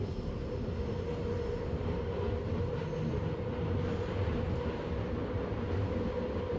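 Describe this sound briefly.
Seoul Metro Line 2 subway train running on its rails, heard from inside the passenger car: a continuous rumble of wheels and track.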